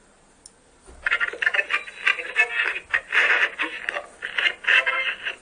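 A voice played through a small radio speaker, thin and tinny with no bass, coming in loud about half a second in after a quiet start.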